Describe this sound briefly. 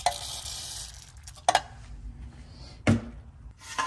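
Hand-pulled recoil starter from a Briggs & Stratton 6B-SF engine.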